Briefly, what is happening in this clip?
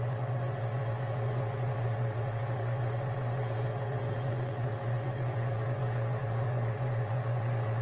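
Metal lathe running steadily under power with a strong low hum, the tool taking a facing cut on a welded steel hydraulic fitting.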